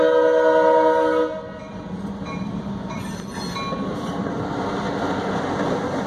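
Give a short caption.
Diesel locomotive horn sounding four chord-like blasts for a grade crossing.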